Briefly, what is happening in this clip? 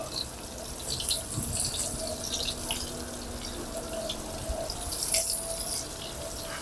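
Flour-battered prawns deep-frying in hot oil in a wok: a steady sizzle and crackle that surges louder several times as more battered pieces are dropped in.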